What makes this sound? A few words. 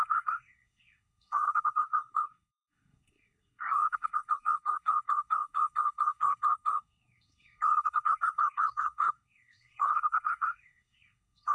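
zebra dove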